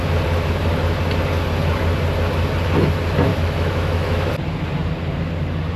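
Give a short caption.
Semi truck's diesel engine idling steadily close by, a constant low hum.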